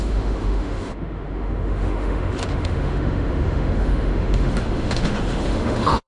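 Steady low outdoor rumble of urban background noise, with a few faint clicks. It cuts off abruptly near the end.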